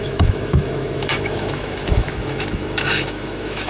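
Handling noise close to the microphone while a cat is stroked: two soft low thumps early, a sharp click just after, another thump past the middle, and light rustling of fur and hand near the end.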